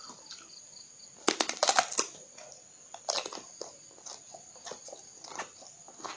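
Mouth biting into a raw round green eggplant: a loud cluster of crunches about one and a half seconds in, then chewing with scattered crunches.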